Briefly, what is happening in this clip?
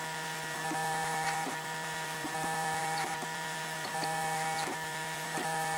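FDM 3D printer at work: its motors whine in a steady set of tones while the print head lays down layers, with faint ticking throughout.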